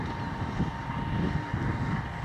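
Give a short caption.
Hunslet diesel rack locomotive coming down the mountain towards the listener.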